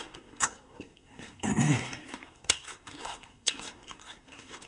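Close-miked eating of raw sweet mini peppers: crisp bites, crunching and wet mouth smacks in short separate strokes, with a short throaty vocal noise about two seconds in, the loudest moment.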